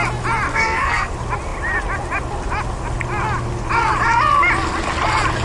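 A flock of gulls calling: many short, overlapping calls that rise and fall in pitch, busiest at the start and again about three and a half seconds in, over a steady low hum.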